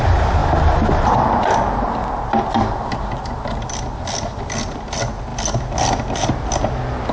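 A few sharp knocks, then a hand ratchet wrench clicking in an even run of about four to five clicks a second for roughly three seconds before it stops.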